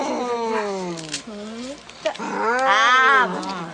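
A cat yowls twice in long drawn-out calls. The first falls in pitch; the second is louder and rises, then falls. These are cries of distress at being held down on the exam table.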